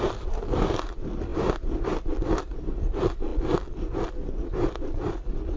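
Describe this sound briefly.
Close-miked eating sounds: biting into and chewing a crumbly green cake, with many small irregular crackles and crunches throughout.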